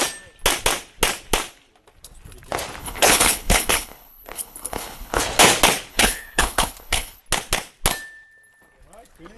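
Pistol shots from a 9mm Production-division handgun, about twenty sharp reports fired in quick strings with short pauses between groups, stopping about 8 seconds in.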